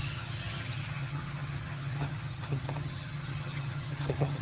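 A few soft knocks and scuffs from a puppy playing with a sandal on carpet, one about two seconds in and a cluster near the end. Under them runs a steady low hum, with short runs of high chirping trills on and off.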